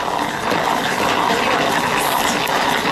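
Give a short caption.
Plastic salad spinner whirring steadily as it spins the water out of a washed bird skin.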